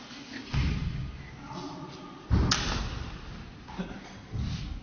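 A few dull thumps and knocks, the heaviest about two and a half seconds in, with faint voices in the background.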